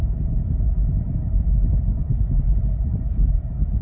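Car engine and tyres rolling, heard from inside the cabin as a steady low rumble. The engine holds a high idle of about 1,000 RPM with no foot on the gas and won't settle down, so there is no engine braking: an idle-control fault.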